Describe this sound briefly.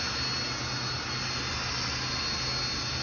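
DeWalt cordless drill running steadily with a high motor whine, spinning a foam buffing pad loaded with rubbing compound against a faded plastic headlight lens.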